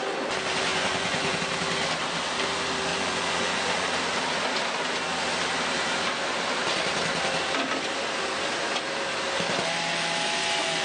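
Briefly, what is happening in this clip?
Bobcat 337 mini excavator working: its diesel engine running steadily, with continual metallic clatter and rattle from its tracks and arm moving over broken concrete.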